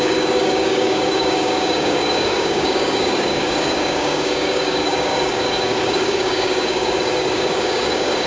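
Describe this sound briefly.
Cable sheath extrusion line running: a steady mechanical drone from its drives and winding wheels, with a constant high whine and a few faint ticks.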